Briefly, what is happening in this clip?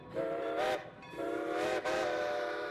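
Baldwin 2-8-0 steam locomotive No. 40 sounds its whistle, several tones blown together, in two long blasts, a short one and a long one: the grade-crossing signal. It sounds over the rumble of the train crossing a bridge.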